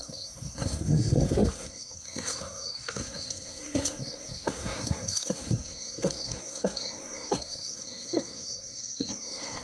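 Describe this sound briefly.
A steady, high insect chirring runs throughout. Over it come scuffs, clicks and knocks of footsteps and hands on rough stone as someone climbs over rubble, with a few louder low, muffled bursts.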